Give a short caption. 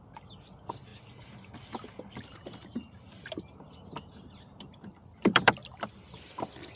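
Irregular knocks and clicks from a rowboat drifting slowly.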